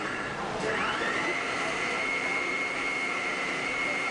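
Lords Hotel King 1400-watt mixer grinder running at full speed, grinding whole unroasted spices to powder in its stainless steel jar. It gives a steady high whine that dips about half a second in and climbs back up within the next second, then holds steady.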